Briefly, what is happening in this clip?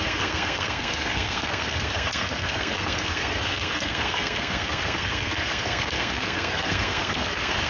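Steady rain falling at night, an even hiss with a handful of sharp single ticks from drops landing close by.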